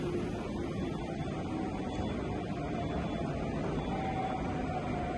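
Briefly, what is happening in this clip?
Moscow Metro train running along the platform: a steady rumble with a faint whine above it.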